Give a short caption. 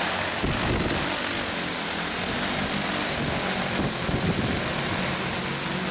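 DJI Agras T40 crop-spraying drone's rotors spinning up for take-off.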